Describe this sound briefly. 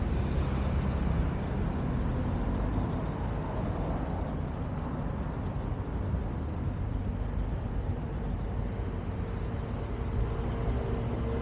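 Steady city street traffic: motor vehicles driving past with a continuous low engine rumble.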